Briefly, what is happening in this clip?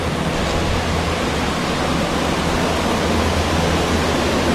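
Steady whooshing hum of water-damage drying equipment, axial air movers and dehumidifiers, running to dry out a flooded building, with a low hum underneath.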